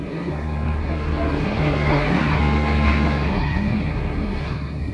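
A motor vehicle passing by: a low engine hum swells to its loudest about halfway through, then fades.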